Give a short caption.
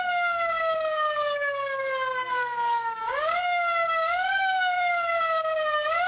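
Loud police emergency car siren wailing.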